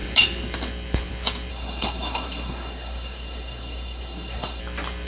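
Low, steady mains hum, with a few faint light clicks as a round multi-pin DIN power connector is handled.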